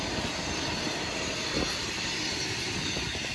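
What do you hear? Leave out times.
Freight train of covered hopper wagons behind a Class 66 diesel locomotive rolling past at speed: a steady rumble with repeated clatter and knocks of wagon wheels over the rail joints.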